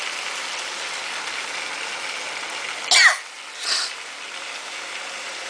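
Steady whir and rattle of a long Lego train running on plastic track, driven by four train motors. A person coughs loudly once about two and a half seconds in, with a softer second sound a second later.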